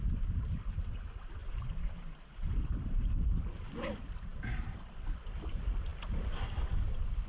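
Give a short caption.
Wind buffeting the microphone in gusts, over the steady rush of a swollen river.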